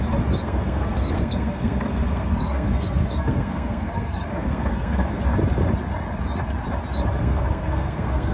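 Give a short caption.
Shantui DH17C2 LGP crawler bulldozer's diesel engine running steadily under load as it pushes a mound of sand, with light clinking from its tracks.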